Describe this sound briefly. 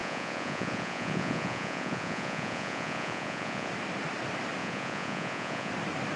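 Niagara River whitewater rapids running fast through the narrow gorge, big standing waves breaking: a steady, unbroken rush of white water.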